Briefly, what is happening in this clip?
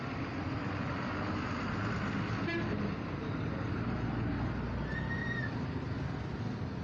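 Steady street traffic noise, with a couple of brief vehicle horn toots.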